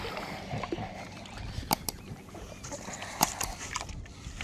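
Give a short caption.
Bay water sloshing and lapping right at the microphone as someone wades waist-deep, with a few sharp clicks scattered through.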